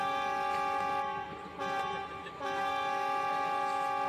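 Train horn sounding in three blasts, long, short, then long, a steady chord of several pitches at full strength.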